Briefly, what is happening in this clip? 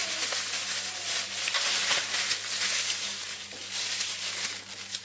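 A thin plastic refrigerator bag rustling and crinkling in irregular bursts as a whole raw chicken is slipped into it and the bag is gathered and lifted, over a steady low hum.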